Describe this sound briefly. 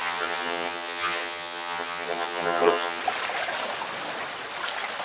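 Sea water lapping and trickling close to the microphone, which is held just above the surface.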